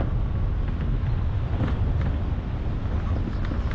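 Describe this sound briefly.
Car driving over a rough gravel track: a steady low rumble of engine and tyres, with frequent small knocks and rattles from the bumpy surface.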